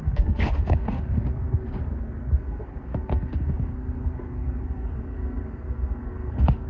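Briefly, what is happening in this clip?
Wind buffeting the microphone as a low, uneven rumble over a faint steady hum, with a few short knocks.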